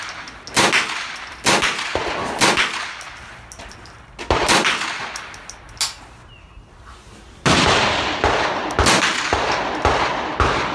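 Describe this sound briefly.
Gunshots at a shooting range.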